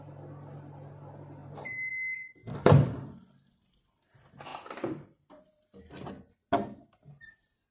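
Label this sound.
microwave oven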